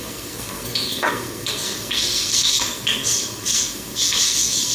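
Light kitchen handling noises at a counter: scattered faint clicks and knocks mixed with short rustling or scraping sounds.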